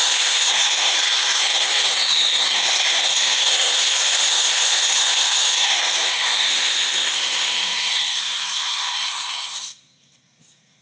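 DeWalt biscuit joiner running while it cuts a biscuit slot into the mitred end of a wooden bar rail. Its pitch dips briefly about two and a half seconds in, then falls steadily as the motor winds down from about five and a half seconds in, and the sound stops about nine and a half seconds in.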